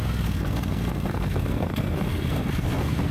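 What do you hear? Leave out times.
Triumph Bonneville Bobber's 1200 cc parallel-twin engine running steadily while the motorcycle is ridden, with a throaty exhaust note.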